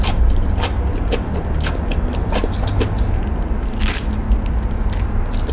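Close-miked chewing of a nori-wrapped hot dog with egg: wet mouth sounds with irregular crisp crunches every fraction of a second, one louder crunch about four seconds in.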